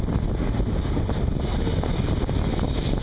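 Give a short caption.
Wind buffeting the microphone over the steady rumble of a moving express passenger train, heard from aboard the train as it runs through a curve.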